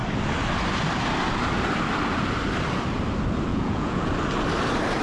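Gentle surf washing in on a sandy beach, with wind rumbling on the microphone.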